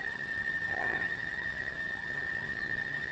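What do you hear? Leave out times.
Nature ambience of a steady high insect trill.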